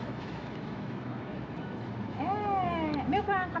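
Steady outdoor background noise, then a woman's voice speaking loudly and emphatically from a little past halfway.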